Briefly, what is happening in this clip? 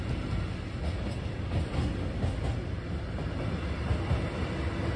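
Freight train wagons rolling past at close range.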